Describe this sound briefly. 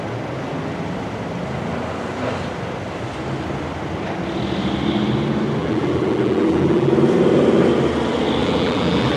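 Road traffic: several cars and a truck driving past one after another, each rising and fading as it goes by.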